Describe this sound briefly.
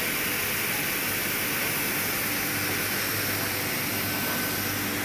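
Global Edge HP20 pneumatic cross-cut saw running, a loud, steady machine noise.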